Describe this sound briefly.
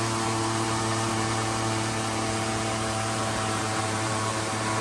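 Airboat engine and propeller running steadily while under way: a constant low drone with engine harmonics over a rushing hiss.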